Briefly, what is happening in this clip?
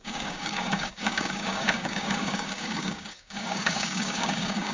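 Hand-cranked cast-iron corn grinder cracking shelled corn into cornmeal.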